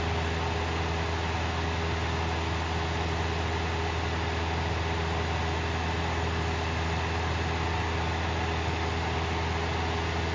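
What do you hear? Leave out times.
Cessna 172's four-cylinder piston engine and propeller droning steadily at cruise power, heard inside the cabin.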